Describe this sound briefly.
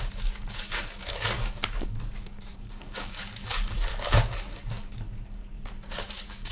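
Foil wrappers of hockey card packs crinkling and tearing as they are pulled open by hand, in irregular bursts.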